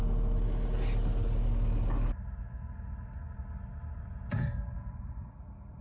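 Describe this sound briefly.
Diesel engine of a New Holland tracked skid steer running steadily while it takes the weight of a stuck pickup's rear on a chain.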